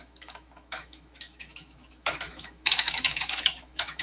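Typing on a computer keyboard: scattered single keystrokes at first, then quick runs of keys from about halfway through.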